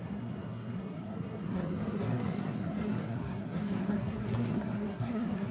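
John Deere 70 Series combine running at high idle, heard from inside the cab as a steady low hum that swells slightly about one and a half seconds in, while the feeder house is lowered hydraulically during header calibration. A few faint clicks sit over the hum.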